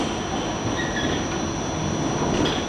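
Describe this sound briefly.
Ride inside a Pullman Standard R46 subway car.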